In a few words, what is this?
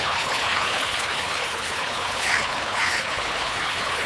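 crow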